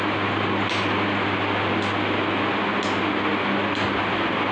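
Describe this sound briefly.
Steady hum of a room fan.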